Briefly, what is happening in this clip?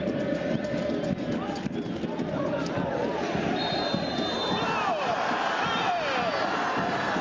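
Football stadium crowd noise: many voices shouting and chanting together.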